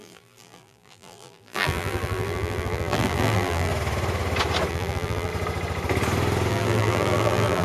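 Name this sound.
small engine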